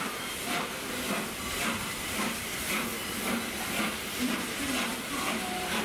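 Three-cylinder Peppercorn A1 Pacific steam locomotive working slowly under steam: steady hissing steam with even exhaust beats, a little more than one a second.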